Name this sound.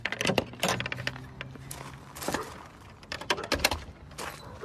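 keys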